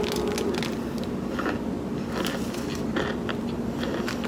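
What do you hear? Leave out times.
Close-miked biting and chewing of crunchy oven-baked, frozen chunks of a white powdery food.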